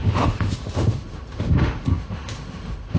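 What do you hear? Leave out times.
A golden retriever romping on a fabric sofa: irregular soft thuds of its paws and body landing on the cushions, with its panting.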